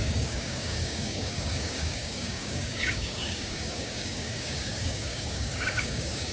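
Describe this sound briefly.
Steady hiss with no pattern throughout.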